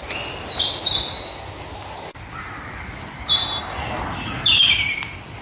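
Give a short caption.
Woodland songbirds singing.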